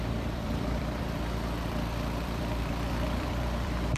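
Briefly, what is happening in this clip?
Small boat's outboard motor running steadily as the boat moves through flooded timber, a low even drone.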